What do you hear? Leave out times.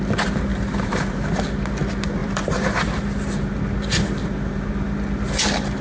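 Empty cardboard cereal box being knocked, scraped and rustled by playing kittens climbing in and on it, in irregular scattered taps and scuffs.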